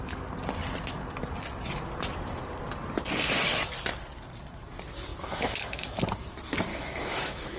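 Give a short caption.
Camp meal handling sounds: scattered clicks and scrapes of utensils and crinkling or tearing of paper or bread.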